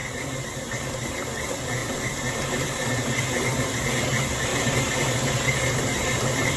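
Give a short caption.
KitchenAid Classic tilt-head stand mixer running steadily, its beater mixing chiffon cake batter in the steel bowl. The motor hum grows gradually louder.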